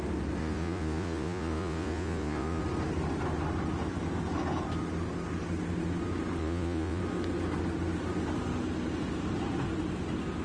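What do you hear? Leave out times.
Caterpillar 336 hydraulic excavator's diesel engine running steadily as the machine climbs a rocky slope on its tracks.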